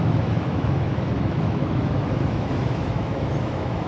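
Steady city street traffic noise: motorbikes and cars running along the road, with no single passing vehicle standing out.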